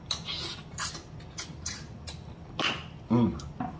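Close-up mouth sounds of eating turkey neck meat: a string of wet lip smacks and clicks, the loudest about two and a half seconds in, with a short voiced hum about half a second later.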